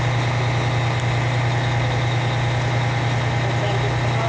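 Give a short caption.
A large engine idling steadily, a constant low drone that does not change.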